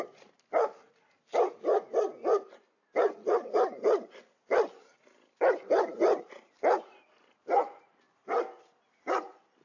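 Dog barking: quick runs of three or four barks, then single barks about a second apart near the end.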